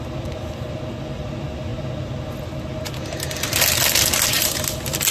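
Clear plastic bag of diamond-painting drill packets crinkling and rustling as it is picked up and handled. The crinkling starts about two-thirds of the way in, after a quiet stretch of room tone with a faint steady hum.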